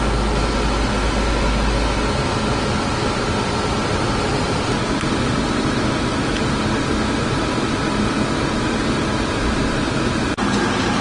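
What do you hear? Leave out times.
Steady mechanical hum of aquarium filter equipment.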